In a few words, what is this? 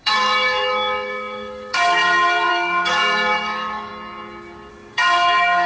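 church bell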